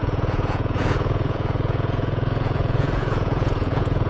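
Royal Enfield Himalayan 450's single-cylinder engine running at a steady pitch under way, with a short rush of noise about a second in.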